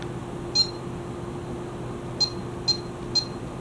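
Bully Dog GT gauge tuner beeping as its buttons are pressed to step through the menu. One short high beep comes about a second in, then four more about half a second apart in the second half.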